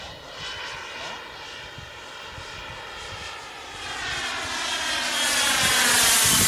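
Radio-controlled model jet flying past, a steady rushing whine that grows much louder over the last few seconds as it comes in low and close.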